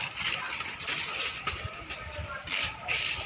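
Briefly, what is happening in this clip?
Machete chopping coconut fronds.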